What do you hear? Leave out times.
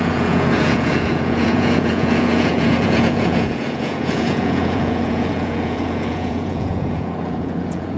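John Deere 4650 tractor's six-cylinder turbo diesel running steadily under load while its PTO drives a 3975 forage harvester chopping alfalfa.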